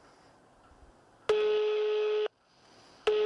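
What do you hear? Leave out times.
Telephone ringback tone on an outgoing call.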